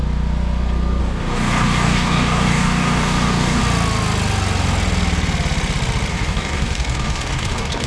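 Generac home standby generator's engine running, growing louder about a second in as its enclosure lid is raised. About three and a half seconds in it is switched off at the control panel and its pitch falls as it winds down, slowing pulse by pulse and coasting to a stop near the end.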